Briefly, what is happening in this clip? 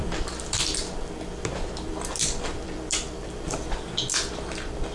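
Close-up eating of crab legs: chewing, slurping and lip-smacking, with irregular sharp clicks.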